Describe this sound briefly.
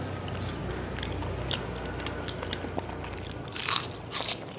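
Close-miked chewing and biting of chicken curry and rice eaten by hand, with frequent short crunches and wet mouth clicks.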